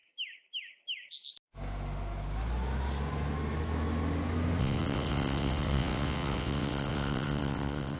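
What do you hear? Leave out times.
Vehicle engine sounds laid over the pictures.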